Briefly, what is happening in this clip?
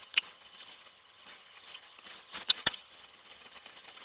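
A large kitchen knife slicing raw beef on a plastic cutting board: quiet cutting and handling, with scattered sharp taps of the blade against the board, a few of them in quick pairs.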